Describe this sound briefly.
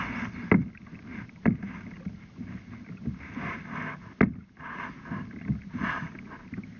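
Kayak being paddled on calm water.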